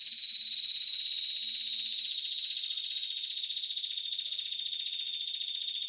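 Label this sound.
ashy tailorbird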